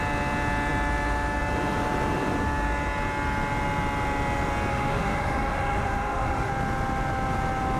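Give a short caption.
Yamaha FZ6 Fazer 600's inline-four with a straight-piped exhaust, holding a steady cruising note at highway speed over a heavy rush of wind on the microphone.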